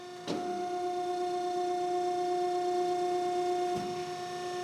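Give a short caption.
CNC press brake running through a bend.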